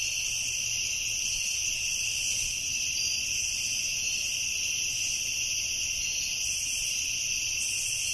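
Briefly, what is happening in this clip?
Insects chirping in a steady, unbroken trill, with a faint low rumble underneath.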